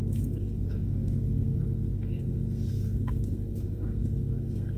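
Steady low hum inside a parked car's cabin, with faint scattered clicks and mouth sounds of someone chewing food eaten with a plastic fork from a cardboard takeout box.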